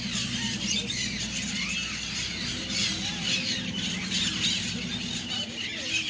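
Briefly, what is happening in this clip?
Many aviary birds, mostly parrots, calling at once: a dense chatter of overlapping squawks and squeals, over a steady low hum.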